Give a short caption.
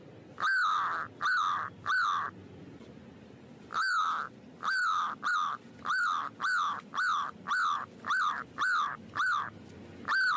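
Zebra dove (perkutut) singing.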